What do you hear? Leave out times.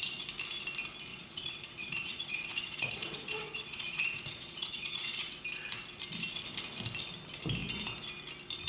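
Continuous high tinkling and jingling of chimes, dense and unbroken.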